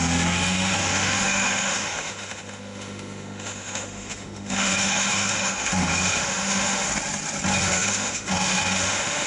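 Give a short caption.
Kelani Kompostha KK100 compost chopper, driven by an electric motor, shredding gliricidia branches.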